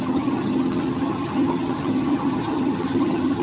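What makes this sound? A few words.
washing machine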